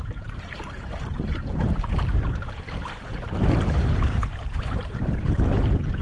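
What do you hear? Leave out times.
Wind buffeting the microphone on open water.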